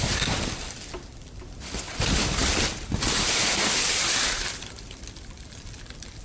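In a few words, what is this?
plastic bag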